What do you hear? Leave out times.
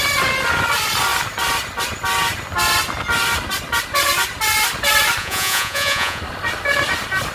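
Bus basuri horn (multi-tone telolet horn) playing a fast tune, one note after another in quick steps with short breaks, over the rumble of road traffic.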